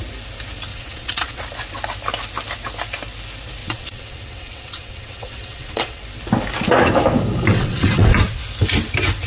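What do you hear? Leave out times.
Eggs sizzling in a hot stainless-steel frying pan while a wooden spatula stirs and scrapes them.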